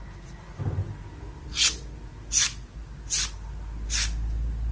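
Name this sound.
knife cutting paper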